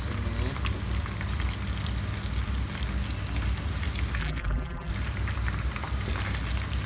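Battered shrimp frying in hot oil in a frying pan: a steady sizzle full of small crackles and pops, stirred with a wooden spatula. A low steady hum runs underneath.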